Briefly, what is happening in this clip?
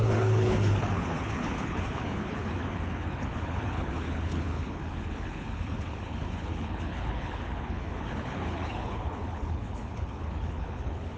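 City street traffic rumbling steadily.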